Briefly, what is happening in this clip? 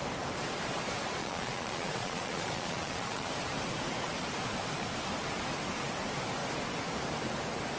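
Mountain river rushing over rocks in a small white-water cascade: a loud, steady rush that does not change.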